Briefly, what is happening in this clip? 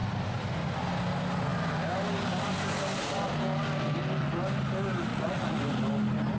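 Hobby Stock race cars lapping an oval track, their engines running at speed throughout, with the engine pitch rising and falling as the cars work through the corners.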